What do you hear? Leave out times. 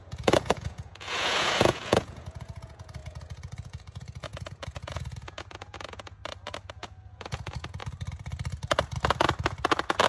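Fireworks display: aerial shells bang and crackle as they burst, coming in rapid volleys.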